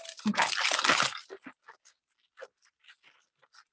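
Clear plastic disposable piping bag crinkling as it is handled: a dense burst of crackling for about the first second and a half, then scattered small crackles.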